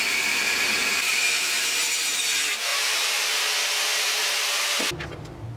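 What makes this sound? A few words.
power tool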